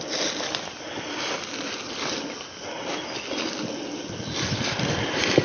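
Footsteps crunching and rustling through dry leaf litter and undergrowth, an uneven run of steps.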